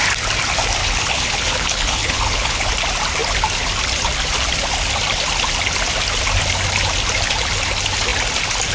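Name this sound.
running water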